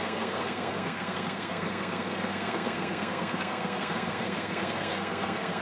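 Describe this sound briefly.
GIPOKOMBI RC 130 C mobile crushing and screening plant running under load, a steady, loud mechanical din of its engine and of rock being crushed.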